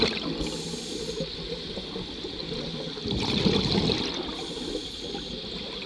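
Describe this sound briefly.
Scuba regulator breathing heard underwater.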